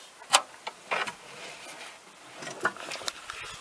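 A sharp click about half a second in, then a brief scrape and a few faint small clicks as hands work the riding mower's deck linkage and its plastic keeper into place.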